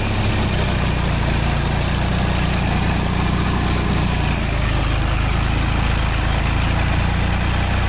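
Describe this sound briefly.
Massey Ferguson 241 tractor's three-cylinder diesel engine running steadily while pulling an earth scraper loaded with sand, a low drone heard from the driver's seat.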